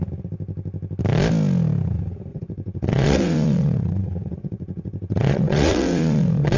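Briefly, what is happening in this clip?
Yamaha R3's 321 cc parallel-twin engine breathing through an M4 Street Slayer exhaust with its baffle removed, revved on the stand: silly loud. A few single throttle blips come first.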